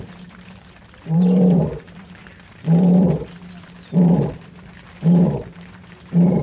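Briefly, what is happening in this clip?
African lions roaring.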